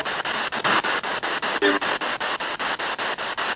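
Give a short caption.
Spirit box sweeping through radio stations: rapid, choppy static.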